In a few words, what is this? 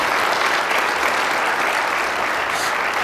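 applause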